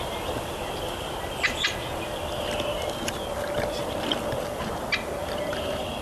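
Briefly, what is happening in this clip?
Wild turkey calling.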